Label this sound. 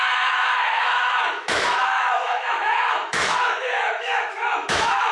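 screaming voice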